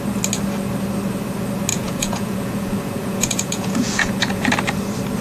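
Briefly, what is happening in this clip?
Computer keyboard keystrokes and mouse clicks: scattered single clicks.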